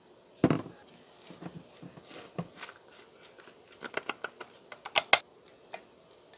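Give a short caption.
Countertop blender running briefly on a jar of ice and milk: it starts abruptly.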